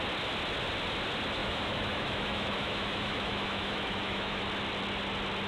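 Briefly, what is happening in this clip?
Loud, steady wind rush on the wing-mounted camera of a flying radio-controlled Yak 54 model, with the model's engine droning faintly underneath.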